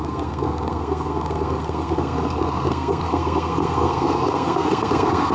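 Trackside ambience of a harness-race start: a low, steady rumble with a faint crackle as the trotters follow the mobile starting-gate truck.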